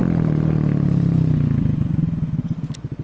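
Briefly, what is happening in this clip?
Honda Grom's 125 cc single-cylinder four-stroke engine running under way.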